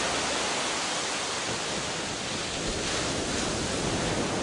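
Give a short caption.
Ocean surf washing on a beach.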